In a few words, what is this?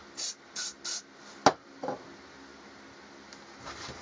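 hedge trimmer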